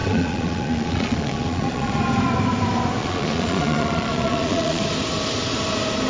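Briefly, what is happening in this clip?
S-Bahn electric multiple unit pulling into the platform and slowing: a whine from its electric drive falling slowly in pitch over the rumble of the wheels on the rails.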